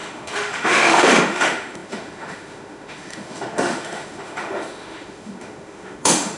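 Hard plastic of a ride-on toy dump truck scraping and rattling as its bed and the toys in it are moved, loudest about a second in, then a sharp knock near the end.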